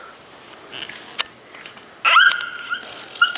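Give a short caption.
An 11-month-old baby squealing a series of high, rising 'ah' calls, about five in all, each one trailing off in repeating copies from a delay echo effect on her voice.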